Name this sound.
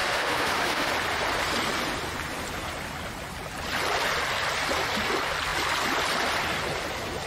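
ocean waves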